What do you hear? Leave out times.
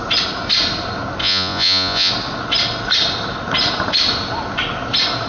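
Barbary partridge giving its mating call.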